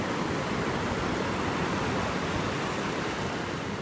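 Ocean surf washing onto a beach: a steady, even rush of breaking waves that begins to fade near the end.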